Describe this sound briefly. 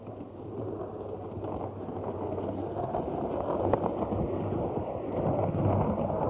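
A tram running on its rails.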